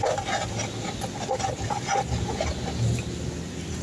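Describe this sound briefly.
Clicks, knocks and rubbing from a brush cutter engine being handled and wiped with a rag on a concrete floor.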